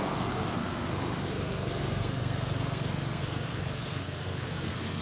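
Steady high-pitched insect drone over a constant outdoor hiss and a low hum.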